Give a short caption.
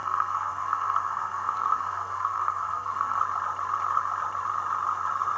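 Lok Sound V4 decoder in a brass model DoodleBug motor car playing its engine sound at idle through the model's small speaker, a steady thin hum.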